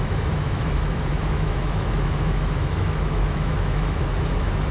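Steady flight-deck noise inside an Airbus A319 in flight with the engines at idle thrust: an even rush of air over a strong low rumble.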